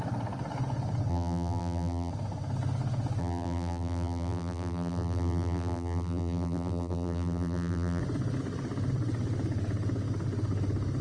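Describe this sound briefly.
Continuous low drone of a helicopter's engine and rotor, swelling and easing slightly in level.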